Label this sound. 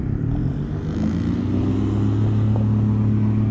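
engine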